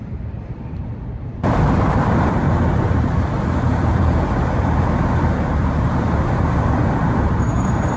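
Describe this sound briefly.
Several parked fire trucks idling together in a steady rumble with a low engine hum.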